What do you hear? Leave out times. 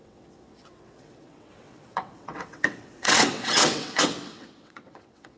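Cordless power driver running a bolt down on a car's radiator support: a few light clicks as it is set on the bolt.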